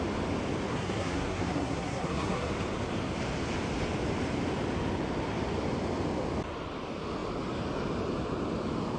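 Ocean surf breaking and washing up the beach, with wind buffeting the microphone: a steady rushing noise that eases slightly about six and a half seconds in.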